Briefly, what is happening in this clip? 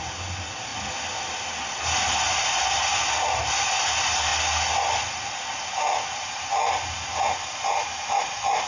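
Recorded steam-locomotive sounds from an H0 model's sound decoder, played through its small onboard speaker.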